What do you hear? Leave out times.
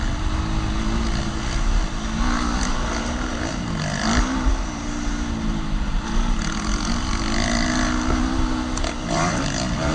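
KTM 250 SX-F's single-cylinder four-stroke engine revving hard and dropping back again and again as the bike is ridden flat out around a motocross track.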